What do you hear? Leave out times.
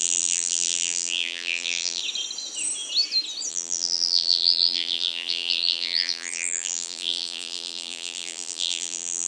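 Wild birds singing, a busy run of quick rising and falling whistled phrases and trills in bursts with short pauses, over a faint background hiss.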